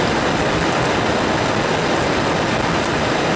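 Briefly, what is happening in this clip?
Steady rain falling: an even, unbroken wash of noise with no breaks or changes in level.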